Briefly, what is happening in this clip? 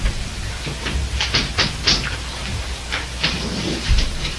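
Chalk scratching and tapping on a blackboard as lines and circles are drawn: short scratchy strokes in several bursts with pauses between.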